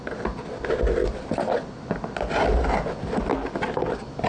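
A small cardboard parcel box being opened by hand: the cardboard rubbing and rustling, with irregular light knocks and taps.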